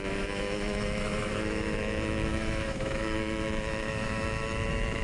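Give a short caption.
Two-stroke Yamaha motorcycle engine heard from the rider's seat while riding, revving up through the gears. The engine pitch climbs.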